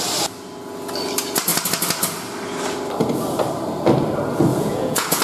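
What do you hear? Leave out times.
Pneumatic nail gun driving nails into plywood facing boards in quick bursts of several shots each.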